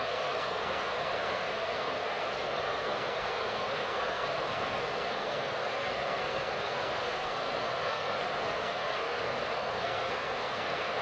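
Gilmour Space 'Phoenix' third-stage liquid rocket engine firing mid-burn in a long-duration mission duty cycle test fire. Its exhaust makes a loud, steady rushing noise that does not change in level or pitch.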